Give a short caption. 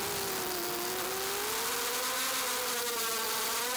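Motors and propellers of a 250-size FPV racing quadcopter heard from its onboard camera.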